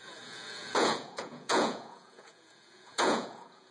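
Glock 23 pistol in .40 S&W fired three times: about a second in, again under a second later, and once more about a second and a half after that. Each shot is a sharp crack with a short echoing tail off the walls of an indoor range.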